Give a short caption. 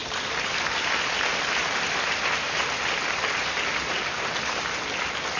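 Audience applauding.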